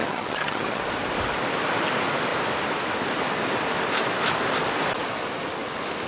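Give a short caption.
Sea surf washing over a rocky shore.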